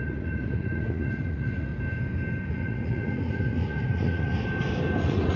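Double-stack intermodal freight train rolling past: a steady rumble and rattle of its well cars' wheels on the rails, with a thin steady high tone over it. Sharper wheel clacks build up near the end.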